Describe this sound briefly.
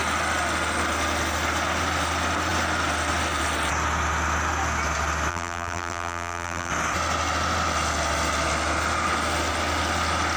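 Diesel engines of a farm tractor and a Daewoo wheeled excavator running steadily while the excavator loads sand into the tractor's trolley.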